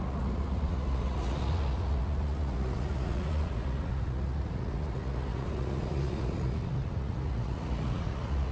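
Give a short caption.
Heavy road traffic passing close by: a steady, unbroken mix of car and bus engines and tyre noise.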